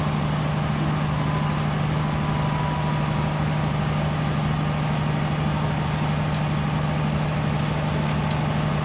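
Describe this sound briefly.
Cabin noise inside a CAF Class 3000 diesel multiple unit on the move: a steady, unchanging drone with constant rushing noise, most of it from the train's air-conditioning unit.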